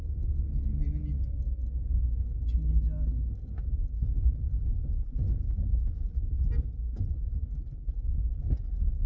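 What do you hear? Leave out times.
Car cabin noise while driving: a steady low rumble from the engine and tyres, with frequent small rattles and clicks from inside the car.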